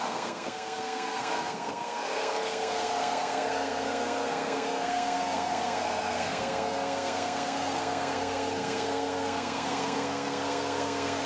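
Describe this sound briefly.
Motorboat engines running steadily under way at cruising speed, with a droning hum that shifts a little in pitch, over a steady rush of wind and water.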